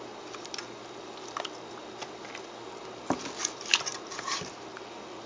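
Hands mixing raw fish with herbs, sliced green pepper and lime-juice marinade in a bowl: faint, scattered wet squishes and rustles, with a few sharper clicks about three to three and a half seconds in.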